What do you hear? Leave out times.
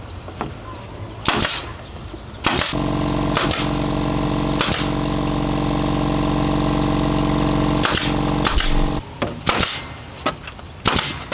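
Yakima pneumatic brad nailer firing nails into bamboo slats: a string of sharp shots, some in quick pairs.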